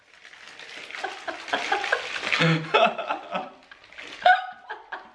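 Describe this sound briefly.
A woman laughing in a run of short bursts, broken by pauses.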